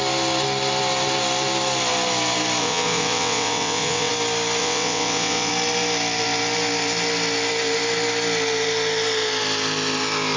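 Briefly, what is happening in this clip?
Small-block Chevy V8 of a two-wheel-drive pickup at a truck pull, idling low.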